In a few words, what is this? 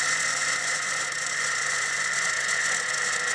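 motorcycle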